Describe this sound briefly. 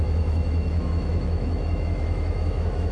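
CSX GP40-3 diesel-electric locomotive with its turbocharged EMD 16-645 V16 running steadily as it moves away down the yard track.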